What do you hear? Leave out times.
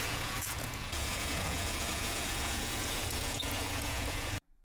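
Car engine running at low speed as the tyre rolls onto a foam toy glider.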